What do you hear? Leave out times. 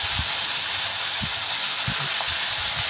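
Raw prawns sizzling in hot mustard oil as they are dropped in to fry, a steady hiss that starts suddenly as they hit the oil and holds evenly.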